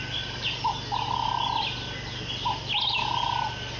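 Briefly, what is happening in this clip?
Bushveld ambience of insects and small birds.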